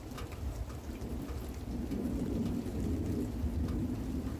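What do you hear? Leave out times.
Thunder rumbling through a steady rain.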